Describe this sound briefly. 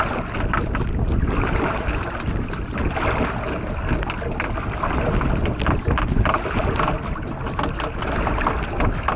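Wind noise on the microphone with choppy water lapping and splashing against a small outrigger canoe's hull.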